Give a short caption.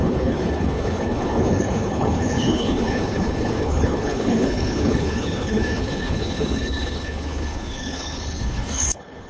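Glasgow Subway train rumbling into the station with its wheels squealing on the rails. After a cut, a train pulls away: a high squeal falls in pitch while the traction motors' whine rises as it accelerates, and the rumble grows loud.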